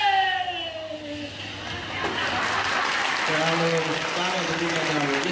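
A singer's long held note slides down in pitch and fades out about a second in. Then an audience applauds, with voices talking over the clapping from about the middle onward.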